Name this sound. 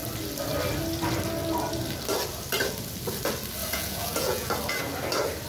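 frying onions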